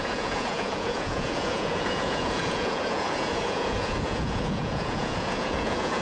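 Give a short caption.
Freight train cars rolling past at close range: steady wheel-on-rail noise with clickety-clack over the rail joints.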